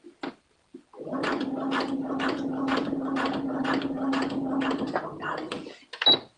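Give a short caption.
Electric sewing machine stitching slowly in stop-and-start runs.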